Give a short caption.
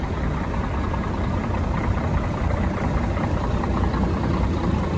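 Scania R420 truck's 12-litre straight-six diesel idling steadily.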